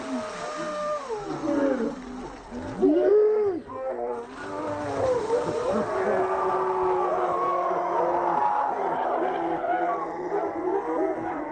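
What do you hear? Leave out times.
Water pouring and splashing from buckets together with shouts and shrieks, played back slowed down so that the voices are drawn out into low, wavering moans.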